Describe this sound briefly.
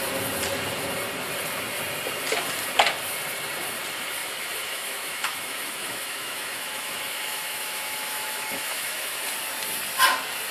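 Steam locomotive No. 4 Loch hissing steam, with a few sharp clicks.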